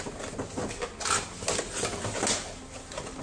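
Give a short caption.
A cardboard toy box and its clear plastic window insert being handled and pulled out: irregular crinkling rustles and sharp clicks.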